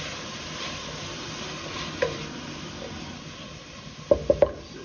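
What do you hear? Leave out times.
Chopped carrot and capsicum sizzling in oil in a pot while being stirred, with a steady hiss that slowly dies down.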